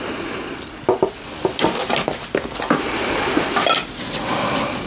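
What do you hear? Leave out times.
Small metal parts of a manual knurling tool being handled and fitted together by hand: irregular rubbing and scraping with sharp light clinks.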